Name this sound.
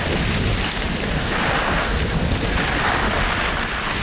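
wind and skis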